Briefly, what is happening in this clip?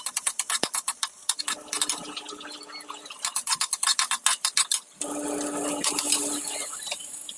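Metal spatula scraping and tapping against a wok while stir-frying garlic, onion and ginger in oil: a dense run of quick scrapes and clicks over a light sizzle. A steady pitched hum comes and goes in short stretches.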